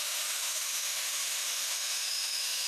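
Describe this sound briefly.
Electric angle grinder running with its cutting disc biting into rubber and plastic hose. The motor's whine dips in pitch each time the disc loads up in the cut and rises again as it frees, several times over.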